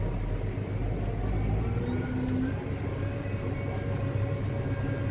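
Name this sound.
tractor engine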